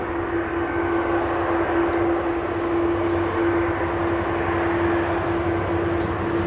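Jet engines of an Airbus A330-200 running at low taxi power: a loud, steady engine noise with a constant droning tone through it and a low hum underneath.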